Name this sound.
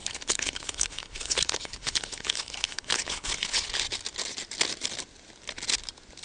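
plastic packaging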